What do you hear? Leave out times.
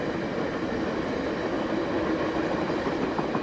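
Stainless-steel passenger cars of VIA Rail's Canadian train rolling past, the wheels clicking in a steady rhythm over the rail joints.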